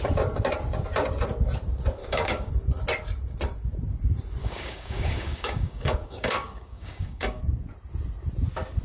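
A metal gas cartridge being fitted into a portable cartridge camping stove: scattered clicks and knocks of the can against the metal housing, the loudest about two-thirds of the way through. Wind rumbles on the microphone underneath.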